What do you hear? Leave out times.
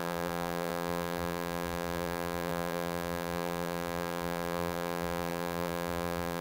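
Steady electrical hum, several low steady tones over a faint hiss, unchanging throughout.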